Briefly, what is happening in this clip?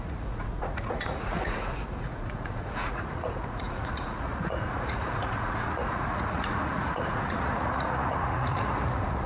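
Scattered light clicks and taps of parts and tools being handled by gloved hands in the engine's timing-belt area, irregular and spread throughout, over a faint steady low hum.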